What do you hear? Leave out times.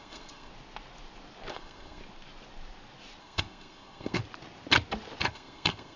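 A long-handled digging tool striking a packed earth bank, knocking clods of soil loose.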